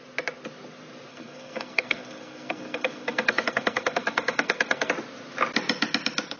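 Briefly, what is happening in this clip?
Wooden mallet striking a steel chisel in rapid bursts of sharp knocks with short pauses between, chopping out a joint in a wooden board.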